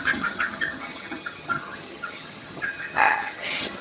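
A dog whining faintly in short high-pitched bits, with one louder sound, likely a yelp, a little past three seconds in.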